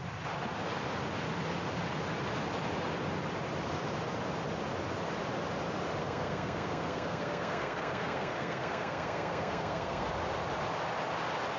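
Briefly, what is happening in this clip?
Sea waves washing onto a shore.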